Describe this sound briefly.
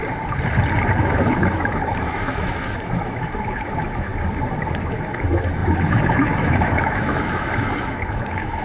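Scuba diver's breathing heard underwater through a camera housing.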